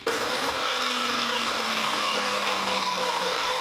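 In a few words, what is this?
electric motor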